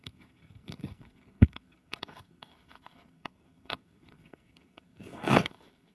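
Scattered small clicks and taps, with one sharp click about one and a half seconds in, and a short scraping rustle about five seconds in, the loudest sound.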